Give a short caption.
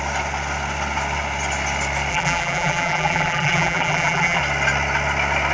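Komatsu crawler bulldozer's diesel engine running steadily as the dozer pushes and spreads dirt with its blade.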